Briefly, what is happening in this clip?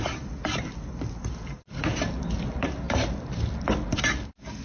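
Chopped onion sizzling in hot oil in a skillet, with a spatula scraping and knocking against the pan as it is stirred; later only the steady sizzle of frying.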